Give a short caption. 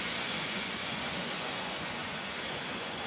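Freight train of tank wagons rolling past, the wheels running on the rails with a steady rumble.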